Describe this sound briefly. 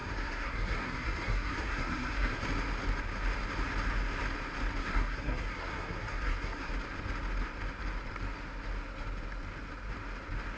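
Yamaha TDM850 parallel-twin motorcycle engine riding through town.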